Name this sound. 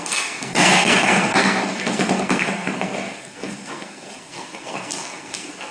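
dog toy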